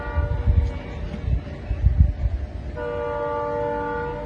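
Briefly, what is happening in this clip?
Locomotive train horn sounding long multi-tone blasts.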